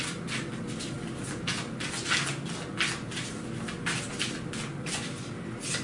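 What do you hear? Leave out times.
A tarot deck being shuffled overhand.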